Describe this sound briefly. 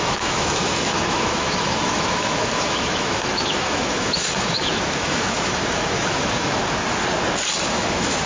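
Ratonero Bodeguero Andaluz dog sniffing hard with its nose in dry leaf litter, following a vermin scent.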